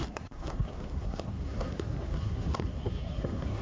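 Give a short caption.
Wind buffeting the microphone, a steady, dense rumbling noise with a few faint ticks.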